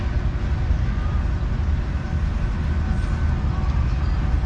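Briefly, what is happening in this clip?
Diesel locomotive at the head of a passenger train approaching slowly, a steady low rumble, as it comes into the station's loop line to stop and wait for a crossing.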